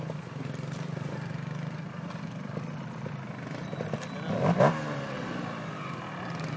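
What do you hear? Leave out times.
Trials motorcycle engine blipping its throttle: short revs that rise and fall in pitch, several times, between spells of lower running, with some clatter and scraping over the rocks.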